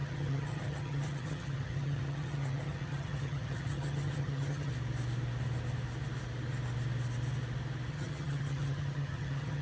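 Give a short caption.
Graphite pencil scratching across paper in short, repeated sketching strokes, over a steady low hum.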